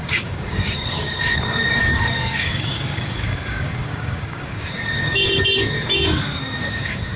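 Congested road traffic with a steady engine rumble; about five seconds in, a vehicle horn sounds a quick string of short toots, then one more.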